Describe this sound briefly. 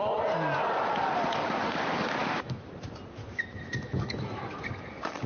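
Badminton rallies: racquets strike the shuttlecock in sharp, irregular cracks.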